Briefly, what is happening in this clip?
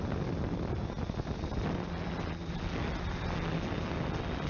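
3DR Solo quadcopter's motors and propellers buzzing in flight.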